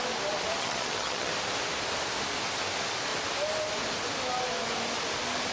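Steady rushing hiss of fountain or pool water, with faint distant voices.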